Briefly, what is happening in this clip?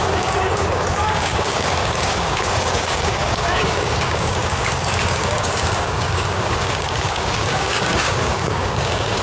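Airsoft skirmish: a continuous rattle of rapid clicks from airsoft guns firing.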